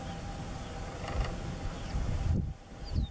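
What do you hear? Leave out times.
Ruffed grouse drumming.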